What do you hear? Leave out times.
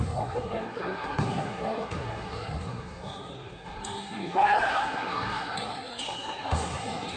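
Gymnasium sound of a basketball game: voices of players and spectators calling and shouting, echoing in the hall, with several louder shouts. A basketball bounces on the hardwood floor now and then.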